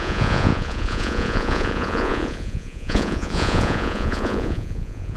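Wind rushing over the camera and knobby mountain bike tyres rolling fast over dry, rocky dirt, a steady noisy rumble. It drops away briefly twice, around two and a half and four and a half seconds in.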